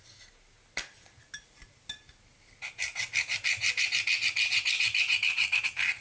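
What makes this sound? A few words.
powder scraping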